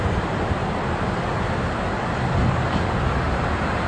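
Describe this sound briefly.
Canadian Pacific SD40-2 diesel locomotive, with its 16-cylinder EMD 645 engine, running as it approaches leading a short transfer train. Wind buffets the microphone with low thumps.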